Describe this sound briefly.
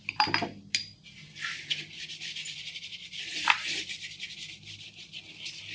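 Paintbrush scrubbed over a textured paper-and-thread collage, working in acrylic paint: fast, scratchy rubbing strokes in runs.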